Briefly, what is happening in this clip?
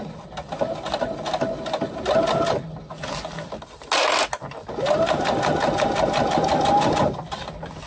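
Brother domestic electric sewing machine stitching a seam in several stop-start runs.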